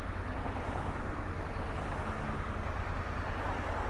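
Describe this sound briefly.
Honda Transalp 700's V-twin engine idling steadily, with city traffic driving past.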